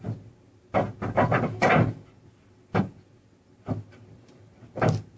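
Clay roof tiles knocking and scraping against each other as they are lifted and shifted by hand: a handful of short clatters, with a busier run of them between about a half and two seconds in.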